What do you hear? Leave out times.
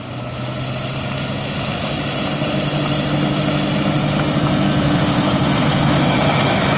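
A diesel cargo truck approaching and passing close by on a loose gravel road.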